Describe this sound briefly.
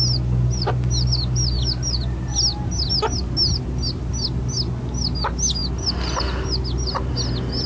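Newly hatched chicks peeping continuously.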